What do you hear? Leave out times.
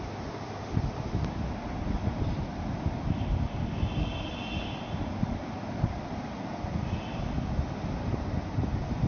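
Low, unsteady rumbling of air buffeting the microphone, continuous throughout.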